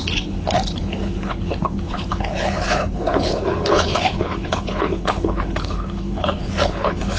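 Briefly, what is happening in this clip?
Close-miked crunching and chewing of soft cotton ice: a rapid run of crisp little crunches as mouthfuls of fluffy frozen ice are bitten and broken down.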